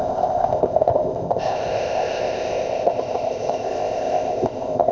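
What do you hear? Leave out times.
Scuba diver breathing through a regulator underwater, heard through the camera's underwater housing: several loud gurgling rushes of exhaled bubbles, with quieter stretches between.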